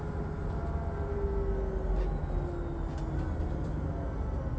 Sound effects > Vehicles
2007 New Flyer D40LFR Transit Bus (Voith transmission) (MiWay 0735)
I recorded the engine and transmission sounds when riding the Mississauga Transit/MiWay buses. This is a recording of a 2007 New Flyer D40LFR transit bus, equipped with a Cummins ISL I6 diesel engine and Voith D864.5 4-speed automatic transmission. This bus was retired from service in 2025. This specific bus has an odd-sounding transmission that produces a lower pitched noise when in 3rd gear, similar to the transmissions on Mosgortrans' LiAZ-5292 buses in Moscow. Mosgortrans bus 07343 sounds fairly similar to this clip of MiWay 0735.
bus, cummins, d40, d40lf, d40lfr, driving, engine, flyer, isl, mississauga, miway, new, public, ride, transit, transmission, transportation, truck, voith